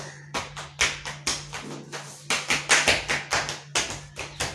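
Rapid, sharp taps, about four a second, loudest a little past the middle.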